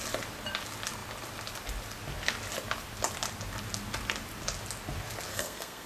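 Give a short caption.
A spatula folding thick mascarpone cream into whipped cream in a glass mixing bowl: soft squelching with irregular light clicks and scrapes of the spatula against the glass.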